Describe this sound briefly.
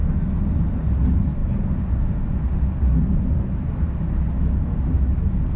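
Passenger train running, heard from inside the passenger car: a steady low rumble of the wheels on the track.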